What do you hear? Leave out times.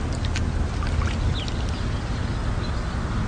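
Kayak being paddled through still floodwater: the paddle dipping and dripping, with scattered small splashes and ticks over a steady low rumble.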